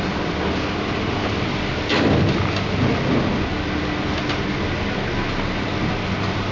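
Passenger lift car travelling upward: a steady low hum from the running lift, with a single loud thump about two seconds in.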